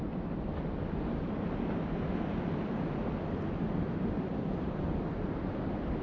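Steady wind on the microphone over the sound of open water around a kayak, an even rush heaviest in the low end, with no motor tone.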